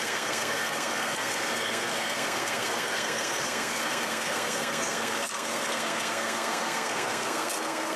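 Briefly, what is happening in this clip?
Round baler running behind a tractor while picking up rice straw: a steady, loud mechanical noise from the pickup, chains and rollers.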